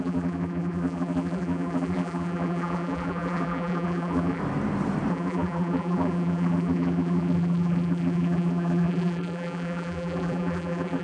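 Steady background rumble and hiss with a low hum, swelling a little in the middle.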